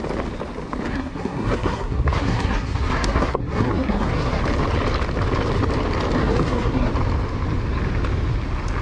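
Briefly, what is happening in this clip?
Riding noise from a GT Force Carbon Elite mountain bike descending a dirt trail: wind rushing over the microphone and tyres rolling on dirt and gravel, with scattered knocks and rattles from the bike over rough ground.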